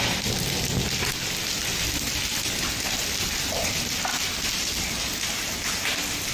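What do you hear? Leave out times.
Heavy rain mixed with hail falling on wet concrete and puddles: a steady hiss with a dense patter of small hits.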